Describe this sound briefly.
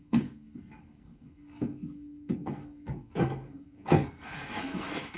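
Solid-pine IKEA Rast drawers being slid into their chests.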